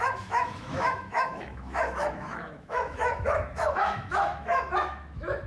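Dogs barking in quick, rough bursts, about three a second, while play-fighting.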